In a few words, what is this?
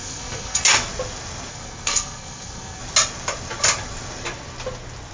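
spoon in pan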